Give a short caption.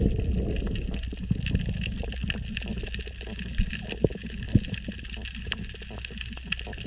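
Underwater sound on a reef: a steady low rush of water with scattered faint crackling clicks.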